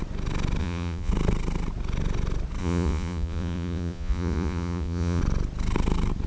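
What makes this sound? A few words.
cat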